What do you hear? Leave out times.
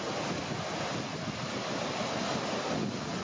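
Small lake waves breaking and washing onto a pebbly shore in a continuous, surging rush, with gusting wind buffeting the microphone.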